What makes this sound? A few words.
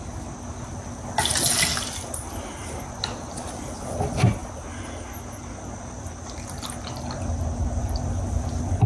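pouring liquid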